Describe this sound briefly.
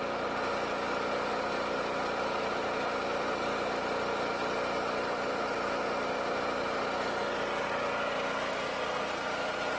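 Honda EU7000is fuel-injected inverter generator's engine running steadily at high speed, about 3,550 rpm, under a heavy electrical load of about 6,650 VA.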